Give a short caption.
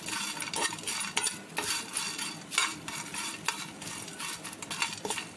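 Whole spices being stirred and scraped around a pan with a metal spoon while they roast: irregular clicking, scraping and clinking of spoon on pan.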